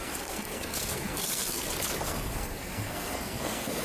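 Small waves washing up on a sandy shore: a steady hiss of surf that swells briefly about one and a half seconds in.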